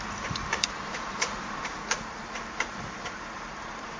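A steady background hiss with a few faint, irregular clicks and ticks scattered through it. No engine note or voice is present.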